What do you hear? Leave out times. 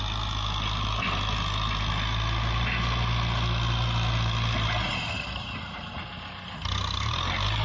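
Kubota M6040 SU tractor's diesel engine running steadily under load as its front blade pushes soil.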